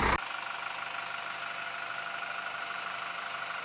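A loud noise cuts off suddenly about half a second in. It leaves a steady idling engine sound with a constant hum of several fixed tones, which fades out near the end.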